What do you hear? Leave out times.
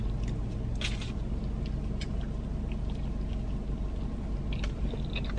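A person chewing a mouthful of cheeseburger close to the microphone, with a few scattered soft clicks, over a steady low hum.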